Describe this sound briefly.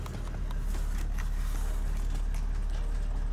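Four-wheel-drive ute driving over rough dirt, heard from inside the cab.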